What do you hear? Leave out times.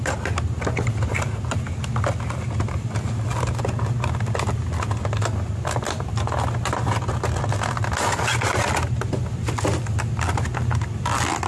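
Hands unboxing a vinyl Funko Pop! figure: scattered taps and clicks of the cardboard box and clear plastic blister insert, with a few louder bursts of plastic crinkling as the figure is worked free of the blister.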